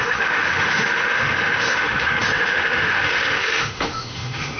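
Bread maker's kneading motor whirring steadily with a fast, even flutter, then cutting off about three and a half seconds in, as the machine pauses between kneading strokes.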